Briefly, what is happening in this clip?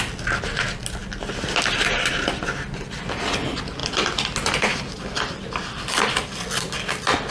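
White paper envelope being opened carefully by hand: irregular crinkling and small tearing sounds as the sealed flap is peeled and torn open bit by bit.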